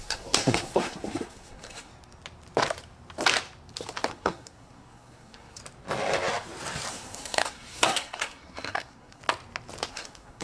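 Irregular clunks, knocks and clicks of a Mokwheel Basalt ST e-bike's frame, handlebar and fork being handled and turned upright on cardboard, with a longer scraping rustle about five and a half seconds in.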